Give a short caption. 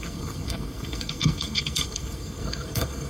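Domestic cat eating from a shallow wooden dish: faint, scattered crisp clicks of chewing.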